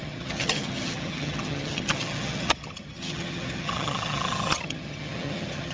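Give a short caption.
Scrapes, knocks and clicks of gear being handled and set down on a wooden shooting bench, over a steady low hum.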